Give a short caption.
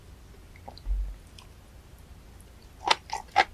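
Close-miked chewing of raw spoon worm sashimi.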